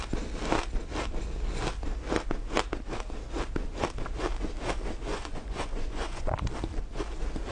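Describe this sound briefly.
Close-miked crunching of a mouthful of frozen shaved ice being chewed, a rapid, unbroken run of crisp crunches.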